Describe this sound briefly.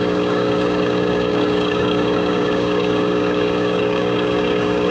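Steady machine hum made of several fixed tones, unchanging throughout.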